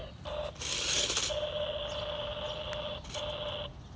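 Small electric motor of a toy RC stunt car whining at one steady pitch in on-off runs as it drives: a short run, then a brief rush of noise about a second in, then a longer run broken once near the end.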